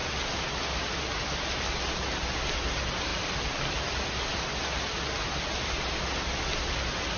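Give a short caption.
Recorded rain falling steadily: an even hiss with no separate drops standing out.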